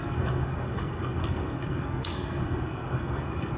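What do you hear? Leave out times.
Close-miked mouth sounds of someone sucking and nibbling a chicken wing bone clean.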